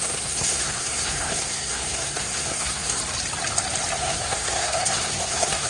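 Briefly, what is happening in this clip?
Spring water trickling and dripping off a rock ledge into a plastic water bottle held under the flow to fill it; a steady, even trickle.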